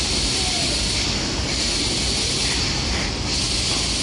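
Hissing from an Odakyu 8000 series electric train standing at the platform, swelling and fading about every second or so over a low rumble.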